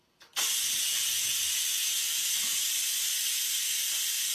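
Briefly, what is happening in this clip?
Electric pressure rice cooker venting steam.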